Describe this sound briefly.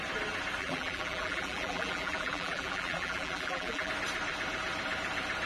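Band sawmill machinery running steadily and unloaded while the log is positioned, not yet cutting.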